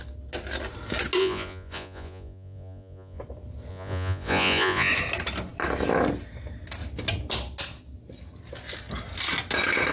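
An automatic transmission shift cable being pulled up through the truck's floor by hand: irregular bursts of scraping, rustling and clattering as the cable and its grommet are worked free.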